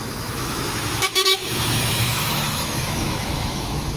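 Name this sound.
truck horn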